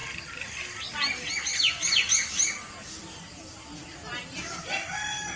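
Small birds chirping: a run of quick, high, sweeping notes, loudest about one and a half seconds in.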